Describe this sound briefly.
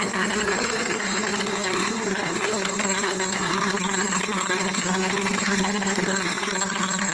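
A Diatone 250 quadcopter's four Emax 1806 brushless motors and HQ props buzzing in flight, heard through the onboard camera.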